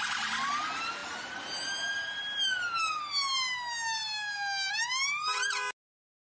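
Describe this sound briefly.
Emergency vehicle siren drawing near.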